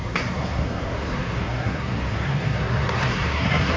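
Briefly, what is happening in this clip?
Portable gas stove burning steadily under a wok as cooking oil is poured in and spread with a spoon.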